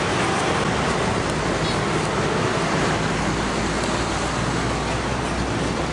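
Steady street traffic noise, with a low engine rumble growing stronger about halfway through.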